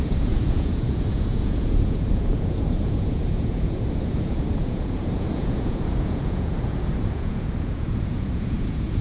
舊香蘭, Jiuxianglan, Taimali Township - At the beach
At the beach, Sound of the waves
Binaural recordings, Sony PCM D100+ Soundman OKM II